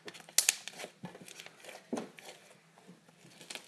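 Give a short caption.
Hands stretching, squeezing and poking white foamy slime: irregular sticky crackles, pops and squishes, coming in clusters.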